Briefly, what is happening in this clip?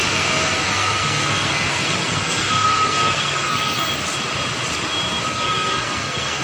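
Steady city traffic noise: a continuous rumble of vehicle engines from the street, with a faint whine drifting in and out.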